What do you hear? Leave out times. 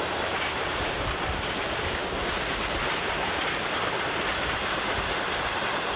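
Passenger carriages of a train hauled by an NR class diesel-electric locomotive rolling past close by: a steady rumble and rattle of steel wheels on the rails.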